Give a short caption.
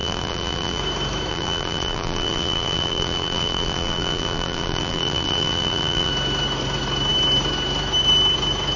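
An engine idling steadily.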